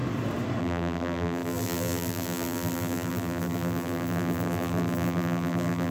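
Gas stove burner running with a steady low rush. About one and a half seconds in, a hiss of sizzling starts as the raw cabbage paratha dough lands on the hot dry tawa, and it goes on.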